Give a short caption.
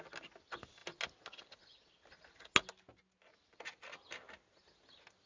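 Cutters snipping the excess tails off nylon zip ties, heard as scattered short, sharp clicks and small plastic knocks.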